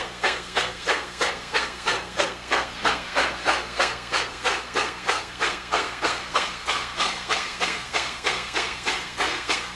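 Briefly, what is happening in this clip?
Steam locomotive 614, a 4-8-4, blowing its whistle in one long blast of several tones sounding together.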